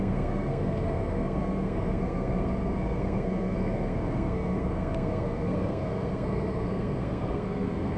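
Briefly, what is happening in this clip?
Piper Meridian's Pratt & Whitney PT6A turboprop engine and propeller running steadily, heard from inside the cockpit through landing and rollout: an even hum with several held tones over a noisy rush.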